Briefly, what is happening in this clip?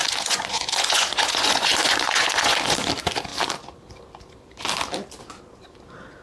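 Foil wrapper of a Pokémon TCG booster pack crinkling and tearing as it is ripped open by hand.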